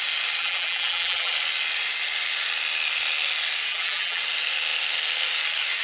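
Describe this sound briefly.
Electric shearing handpiece running steadily as it cuts the fleece off a cashmere goat: a constant, high, hiss-like buzz with no breaks.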